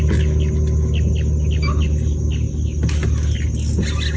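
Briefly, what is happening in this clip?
A steady high insect drone with scattered bird chirps over a low steady hum.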